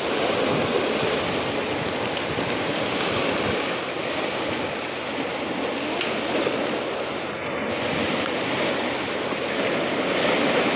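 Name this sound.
ocean waves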